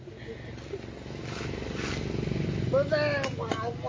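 A motorcycle engine running, growing steadily louder over a couple of seconds as it comes close. Sharp knife strikes on coconut husk near the start and near the end.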